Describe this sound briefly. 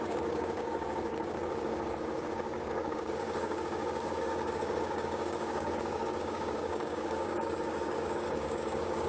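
Yamaha YZR-M1 MotoGP bike's inline-four engine idling steadily on its paddock stand.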